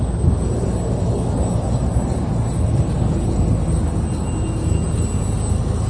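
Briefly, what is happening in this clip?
Chigo VRF outdoor air-conditioning units running: a steady mechanical drone with a low hum and a thin, high-pitched steady tone. The units are running normally with their E0/E2 outdoor error cleared.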